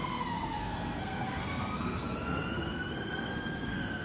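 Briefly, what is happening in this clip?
London emergency vehicle sirens in traffic.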